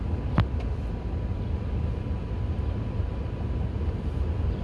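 Steady low outdoor rumble with a faint steady high tone running under it, and one sharp click about half a second in. No rising-and-falling siren wail is heard.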